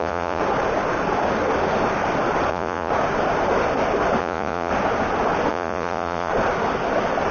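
Steady, even rushing noise, with no separate strokes or knocks.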